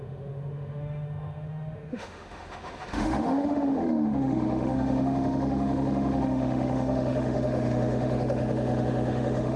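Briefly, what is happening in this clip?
Cars accelerating past on a circuit, engine pitch climbing and dropping with the gear changes.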